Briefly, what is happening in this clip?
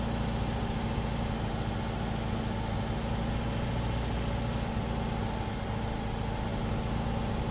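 Electric motor driving the cherry picker's boom, running steadily with a low hum under switch test; the motor is working hard and drawing heavy current.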